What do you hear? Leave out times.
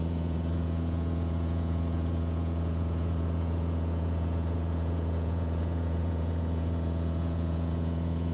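Cessna's single-engine piston engine and propeller running at steady power in flight, heard inside the cockpit: a deep, even drone with a hiss of airflow over it.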